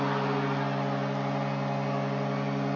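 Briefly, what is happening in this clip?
Hockey arena goal horn sounding one long steady chord over a cheering crowd, signalling a home-team goal.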